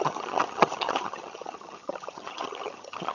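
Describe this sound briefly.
River water lapping and gurgling against a kayak's hull, with many small splashes and drips throughout.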